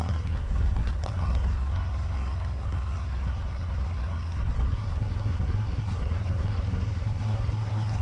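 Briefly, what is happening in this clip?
Harley-Davidson Street Glide Special's Milwaukee-Eight V-twin running through Reinhart DBX45 exhaust while riding at a steady cruise.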